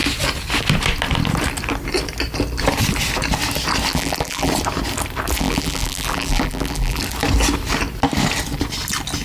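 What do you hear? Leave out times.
Close-miked eating sounds: chewing and mouth noises with utensils clicking on plastic lunchbox trays and cups.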